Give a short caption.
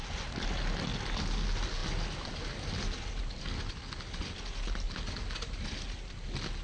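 Inline skate wheels rolling over street paving, with wind buffeting the microphone. The noise drops out for an instant several times.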